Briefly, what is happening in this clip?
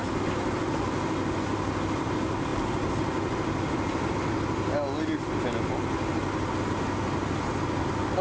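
Steady road and engine noise heard from inside a car's cabin as it moves through traffic.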